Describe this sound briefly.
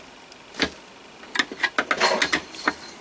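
Small screwdriver turning tiny screws into a model car body.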